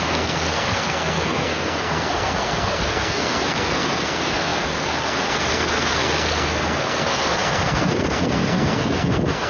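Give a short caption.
Small Gulf of Mexico waves washing onto a sandy shore in shallow water, a steady rushing wash. A few short gusts of wind buffet the microphone.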